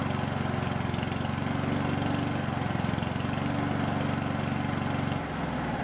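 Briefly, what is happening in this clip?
Walk-behind lawn mower's Sanli overhead-valve four-stroke engine starting on choke and running.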